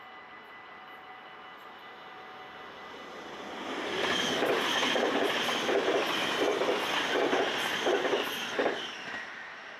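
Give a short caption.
Level-crossing warning bell ringing steadily with the barriers down.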